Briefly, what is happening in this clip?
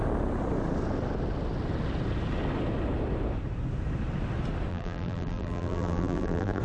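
Paramotor in flight with its two-stroke engine throttled back to idle, under heavy wind rush on the microphone. The noise is loud and steady throughout.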